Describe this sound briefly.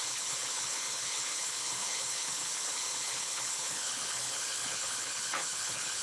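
Cordless drill motor, trigger tied down, running steadily and a little fast as it drives a bead roller through a roller chain and sprocket, rolling beads into thin doubled-up aluminium sheet.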